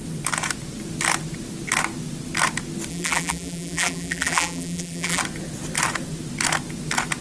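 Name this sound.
Rubik's cube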